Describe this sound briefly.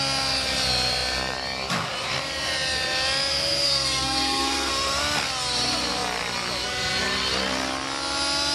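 Nitro-powered RC helicopter in flight: its glow engine and rotor blades whine loudly. The pitch keeps rising and falling, with a few quick sweeps as it goes through manoeuvres.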